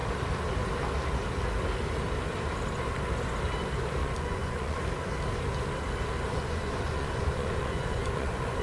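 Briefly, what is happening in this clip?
Freight train crossing a trestle bridge.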